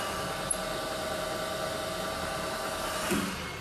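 Milling machine spindle running as a drill bores deeper into the end of a gear motor's shaft: a steady whine. About three seconds in there is a short knock, and the sound winds down.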